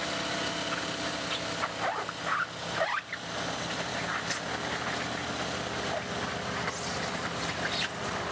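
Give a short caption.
Ford lawn tractor engine running steadily under load as it pulls a weight-transfer sled.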